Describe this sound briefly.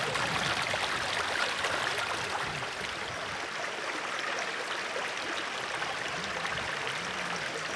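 Flowing water rushing steadily, like a stream running over an obstruction, with irregular low gusts of wind on the microphone underneath.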